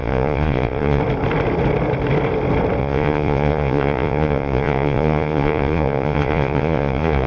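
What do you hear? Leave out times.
Urethane skateboard wheels rolling over rough asphalt: a loud, steady road roar with rumble and vibration carried through the board to an on-board camera.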